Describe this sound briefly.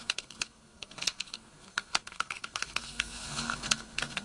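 Fingernails tapping quickly and irregularly on a small cardboard candle box.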